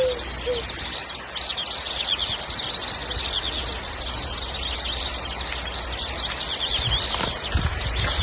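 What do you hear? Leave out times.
A steady chorus of many small birds chirping.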